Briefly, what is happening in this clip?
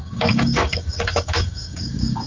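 Scattered light clicks and rattles of wires and plastic connectors being handled inside the open plastic cabinet of a mini stereo system.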